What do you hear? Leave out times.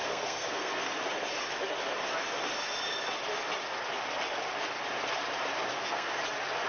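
EMD switcher locomotive and its freight train rolling on the rails, heard from inside the cab: a steady running noise with the clack of wheels over rail joints.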